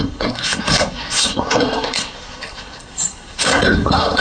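Small hand chisel picking and scraping at a rusty steel seam on a VW T2 van body: a few light metal clicks about a second in, then a longer scrape near the end.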